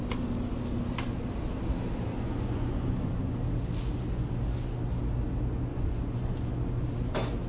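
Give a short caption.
Steady mechanical hum of commercial kitchen equipment, with a few light knocks and clatter from handling trays and utensils.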